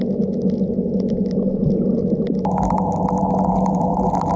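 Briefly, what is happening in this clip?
Underwater ambience picked up by a submerged camera: a muffled low rumble with a steady hum, and faint crackling ticks above it.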